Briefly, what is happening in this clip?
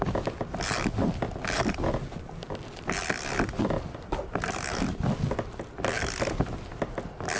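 Hand ratchet with a small socket clicking in quick, uneven strokes as it drives long screws into a plastic door panel.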